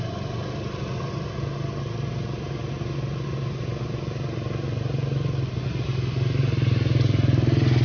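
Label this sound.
engine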